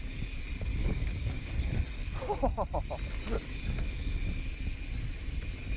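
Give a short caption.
Mountain bike descending a dry dirt trail, heard from a camera on the rider: steady rumble of wind on the microphone mixed with tyres and frame rattling over the dirt.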